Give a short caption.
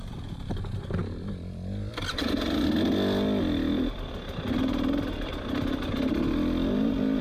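Dirt bike engine, heard from on the bike, revving up and dropping back over and over as it is ridden along a rocky woods singletrack.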